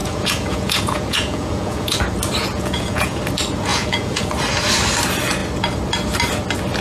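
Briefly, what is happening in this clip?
Wooden chopsticks clicking and scraping against a ceramic rice bowl as rice is shoveled into the mouth, with some chewing. Many quick, irregular clicks throughout, broken by a few short scrapes.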